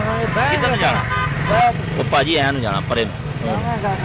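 Men talking over a motorcycle engine idling with a steady low hum.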